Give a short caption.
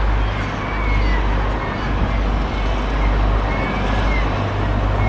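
Seafront road ambience: a steady low rumble of passing traffic, with a few faint bird calls over it.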